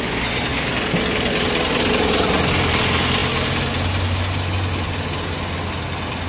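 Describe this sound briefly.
City street traffic with an articulated city bus passing close by.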